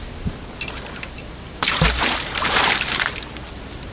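A few light clicks, then a sudden splash in the water about two seconds in, followed by about a second and a half of sloshing and dripping as a fishing magnet on its rope hits the water.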